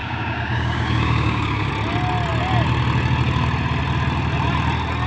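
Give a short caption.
Tractor diesel engines pulling hard: a Mahindra 365 DI 4WD mini tractor on tow ropes hauls a Massey Ferguson 7235 and its loaded trolley out of the soft ground where it is stuck.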